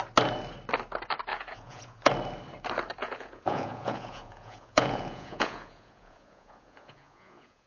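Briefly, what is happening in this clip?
Skateboard wheels rolling close by on concrete, with repeated sharp clacks and bangs as the board and trucks strike and grind a metal handrail and land.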